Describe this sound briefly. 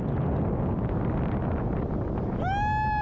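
Wind rushing over and buffeting the camera's microphone during a tandem paraglider flight, a steady loud rumble.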